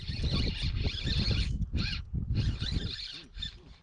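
Spinning reel cranked in bursts, its gears whirring, as a small hooked bass is reeled in, with laughter over it at the start.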